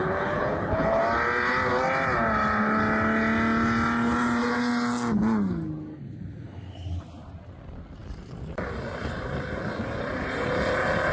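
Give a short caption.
Dirt drag racing vehicles' engines running at full throttle.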